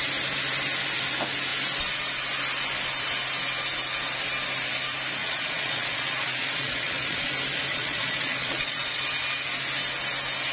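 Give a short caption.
Large vertical bandsaw mill cutting lengthwise through teak logs: a steady hiss of the blade in the wood over the machine's steady hum.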